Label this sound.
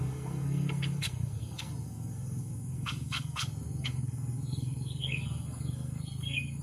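bulbul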